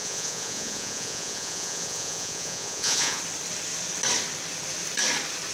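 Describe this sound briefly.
Eggplant and minced pork sizzling steadily in a wok.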